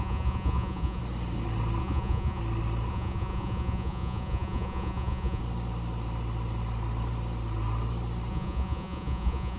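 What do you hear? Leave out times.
JCB 3DX backhoe loader's diesel engine running steadily while the backhoe digs.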